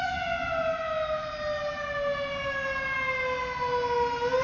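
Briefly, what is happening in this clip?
Federal Signal 2001-SRNB electromechanical rotating siren sounding the attack signal.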